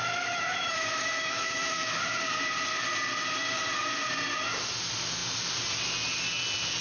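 Hydraulic unit of an NSB-607 3-in-1 busbar punching, cutting and bending machine whining under load, its pitch sagging slightly, for about five and a half seconds before the whine stops. A high hiss sets in about a second in and carries on after the whine ends.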